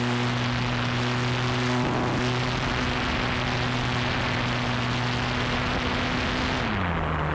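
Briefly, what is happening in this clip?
Motor and propeller of a model airplane, heard close up from a camera riding on it, running with a steady hum over a rush of air.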